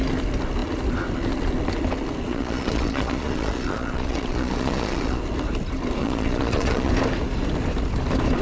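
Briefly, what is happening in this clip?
Giant Trance 3 mountain bike descending a dirt trail at speed: knobby tyres rolling over packed dirt, with heavy wind rumble on the camera mic and a steady hum underneath. Short knocks and rattles come through as the bike hits bumps.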